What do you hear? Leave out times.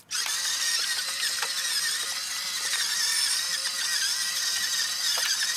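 Electric spice mill grinding salt and pepper: two short bursts.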